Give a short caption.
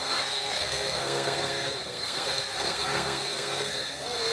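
Align T-Rex 600E electric RC helicopter in flight: a steady high whine from the brushless motor and drivetrain over a rapid chop from the rotor blades, with the pitch shifting as it manoeuvres.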